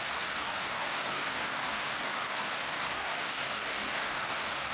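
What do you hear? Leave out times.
Steady rain falling on leafy garden plants, an even hiss that does not change in strength.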